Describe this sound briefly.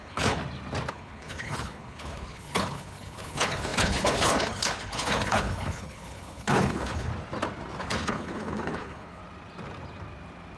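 Mack LEU garbage truck with a McNeilus carry can.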